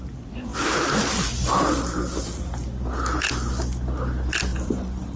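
Camera shutter clicking three times, about a second apart, in the second half, after a brief soft rustle about half a second in.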